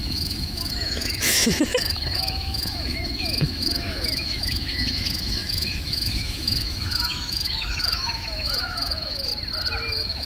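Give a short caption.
Crickets chirping in a steady, rapidly pulsing high trill.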